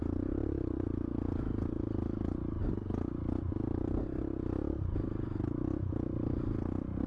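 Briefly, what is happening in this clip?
Dirt bike engine running steadily at low throttle, with clatter and scraping of the bike over rough, muddy ground.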